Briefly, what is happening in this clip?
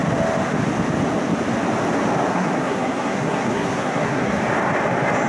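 Distant jet noise from a four-engined Airbus A340-300 (CFM56 turbofans) flying a display pass.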